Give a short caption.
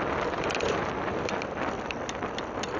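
Mountain bike riding over a rough, dry dirt track: an irregular clatter of knocks and rattles as the bike and the mounted camera jolt over bumps, over the noise of the tyres on the dirt.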